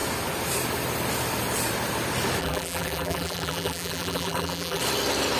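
Toyota forklift's engine running as the machine drives. It picks up a little past halfway, with a higher whine joining.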